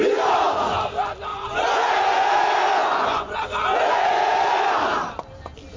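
Hundreds of soldiers shouting a military unit chant (yel-yel) in unison: three long massed shouts of about a second and a half each, with short breaks between them.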